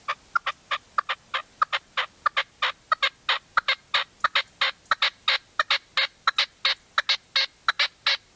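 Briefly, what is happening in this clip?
Red-legged partridge calling.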